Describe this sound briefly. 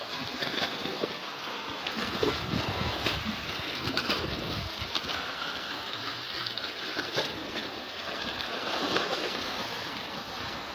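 Shallow seawater lapping and splashing close by, with small waves washing against rocks in an uneven rushing wash of short swells.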